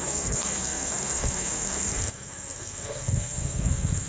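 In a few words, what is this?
insects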